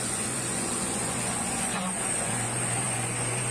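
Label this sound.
truck engine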